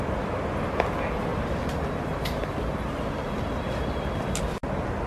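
Footsteps of a hiker going down concrete steps, a few faint scuffs about a second apart, over a steady low rumble.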